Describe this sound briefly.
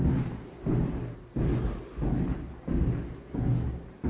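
Footsteps on bare wooden floorboards in an empty room.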